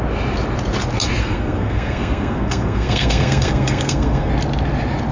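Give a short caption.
A steady low rumble in the background, with scattered clicks and rustles as a striped bass is handled over the rocks at the water's edge.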